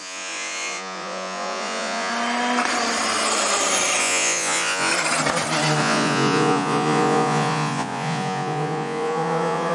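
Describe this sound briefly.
Rally car engines at full throttle coming up a stage, growing louder as they approach, the revs climbing and falling back with each gear change.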